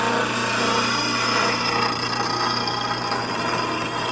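Bench grinder running with a steady motor hum while a bowl gouge held in a sharpening jig is ground against the wheel, giving a continuous hiss of steel being ground.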